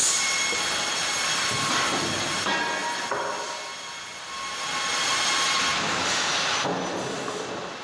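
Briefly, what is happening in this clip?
Cursal TROA Ø550 roller-fed optimizing cross-cut saw line running: wooden boards rumble and clatter along the steel roller conveyors and through the saw as it cuts.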